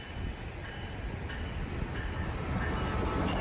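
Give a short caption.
A train approaching on the track, its rumble growing steadily louder.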